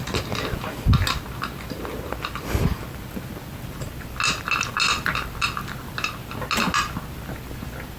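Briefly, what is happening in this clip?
Poodle eating its dinner from a plastic bowl.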